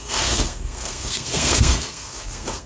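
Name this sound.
fabric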